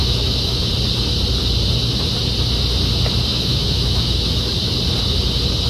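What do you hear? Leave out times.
Steady high-pitched hiss with a low hum beneath.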